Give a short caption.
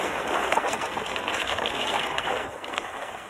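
Water splashing and sloshing as divers in drysuits push through cold reservoir water and broken thin ice.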